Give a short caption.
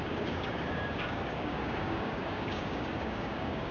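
Steady riverside city ambience.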